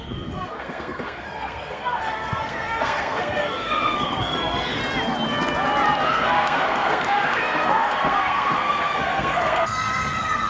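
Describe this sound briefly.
Spectators in the stands talking and calling out at once, several overlapping voices close by.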